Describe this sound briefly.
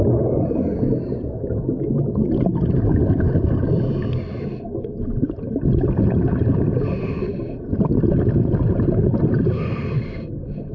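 Scuba diver's regulator breathing heard underwater.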